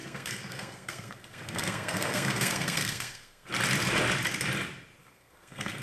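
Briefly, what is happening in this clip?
3D-printed mecanum wheels on a steel-frame base rolling over a wooden parquet floor under a standing rider.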